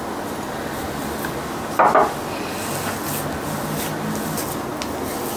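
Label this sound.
spatula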